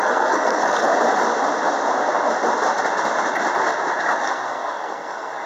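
MBTA Red Line subway train pulling out past the platform, its wheels and motors running loud on the rails, then fading as the last car moves off down the track near the end.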